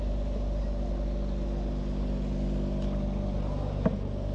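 Small wooden boat's engine running steadily at an even speed, with one sharp click about three and a half seconds in.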